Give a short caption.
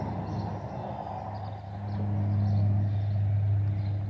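Engine noise.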